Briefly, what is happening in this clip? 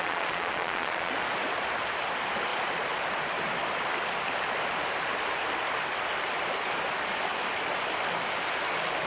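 Shallow river water running over rounded cobbles and through riffles: a steady, even rushing with no breaks.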